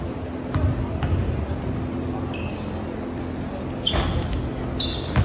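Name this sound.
basketball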